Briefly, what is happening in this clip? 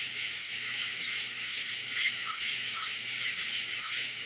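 Dense night chorus of katydids and crickets.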